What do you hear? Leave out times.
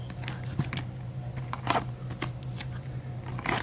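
Hard plastic Ultra Pro card holders clicking and clacking against each other as they are tipped forward one by one in a box. The sharp clicks come at irregular intervals over a steady low hum.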